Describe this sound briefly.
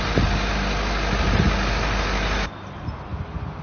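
Ford 6.7L Power Stroke V8 turbo-diesel of a 2011 F-550 idling steadily.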